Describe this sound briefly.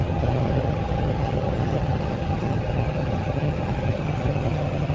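Seoul Subway Line 6 train heard from inside the car as it pulls into the station: a steady low rumble with a faint steady whine over it.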